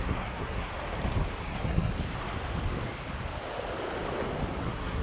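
Gusty wind buffeting the microphone, over the wash of choppy river water.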